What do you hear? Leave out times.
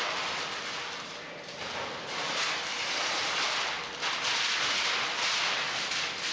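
Masking paper and tape being peeled and torn off a freshly painted truck cab.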